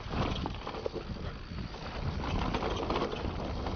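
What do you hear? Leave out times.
2020 Specialized Enduro mountain bike descending dirt singletrack, heard from a camera on the bike: steady tyre noise on dirt, frequent rattles and knocks as it goes over bumps, and wind on the microphone.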